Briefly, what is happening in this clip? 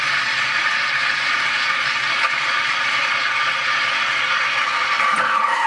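ECM espresso machine's steam wand hissing steadily as it steams a pitcher of milk at full pressure, its tip holes freshly cleaned.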